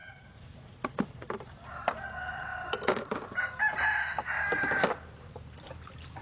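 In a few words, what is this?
rooster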